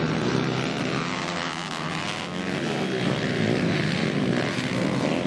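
Small pit bike engines racing, revving so that their pitch rises and falls as the riders work the throttle.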